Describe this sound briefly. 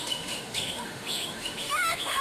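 Birds chirping: a quick, busy run of short high chirps.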